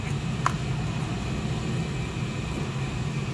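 Steady low background rumble, with one small click a little under half a second in as the small LiPo battery and plastic chassis parts are handled.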